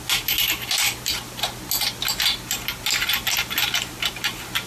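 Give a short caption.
Hand socket ratchet clicking in irregular runs, with small metal clinks, as the main bearing cap bolts on a Ford 302 block are run down snug.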